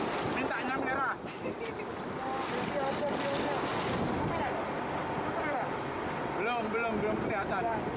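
Wind buffeting the microphone over the wash of the sea around a boat, with men's voices calling out briefly about half a second in and again near the end.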